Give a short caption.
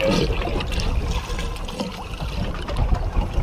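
Wind buffeting the microphone and sea water sloshing against the hull of a small fishing boat at sea.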